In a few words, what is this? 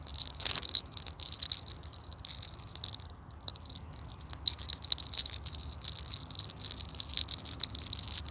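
hair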